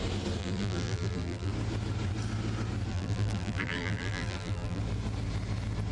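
The engine of an old lifted Chevrolet/GMC Suburban runs at a steady idle, heard from inside the cab, with a noisy accessory belt. A brief higher-pitched noise comes about three and a half seconds in.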